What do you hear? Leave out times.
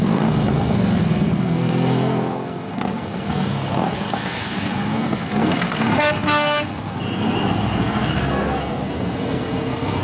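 A column of motorcycles, big cruisers and sport bikes, riding past at low speed, their engines running and revving up and down as they go by one after another.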